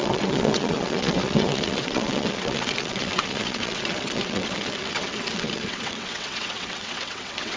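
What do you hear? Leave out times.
Steady rain falling, with scattered drops ticking.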